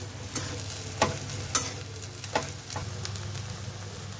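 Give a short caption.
A metal spatula stirring and scraping egg fried rice in a metal kadhai over a steady frying sizzle. Sharp metal clinks of the spatula on the pan come at irregular moments.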